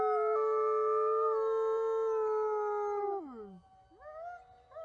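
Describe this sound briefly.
Gray wolves howling. One long howl starts at once, holds its pitch.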